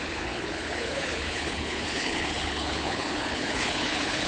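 Traffic on a rain-wet city street: a steady hiss of tyres on the wet road under a low engine hum, which eases off about three seconds in.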